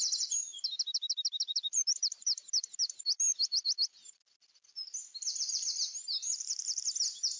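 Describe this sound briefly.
Songbird singing faint, rapid high trills and chirps in two long phrases.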